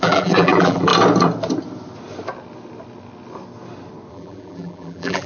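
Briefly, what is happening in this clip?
Steel parts of an SVT-40 rifle's gas system clinking and scraping by hand as the rod is removed and the gas tube is slid forward.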